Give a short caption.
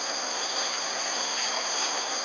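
Steady insect chorus, several high-pitched continuous tones over a soft background hiss, with a few faint short chirps now and then.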